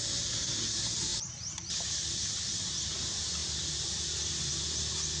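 Forest ambience: a steady high-pitched insect hiss, with a brief dropout about one and a half seconds in.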